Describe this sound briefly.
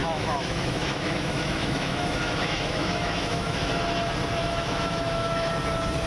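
Jet aircraft engine noise on an airport apron: a steady rumble with a thin, high whine that slowly falls in pitch.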